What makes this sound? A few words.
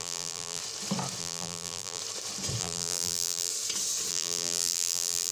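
frying food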